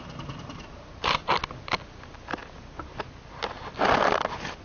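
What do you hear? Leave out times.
Wood-shavings bedding rustling and crackling right at the microphone, in irregular clusters of sharp clicks and scrapes.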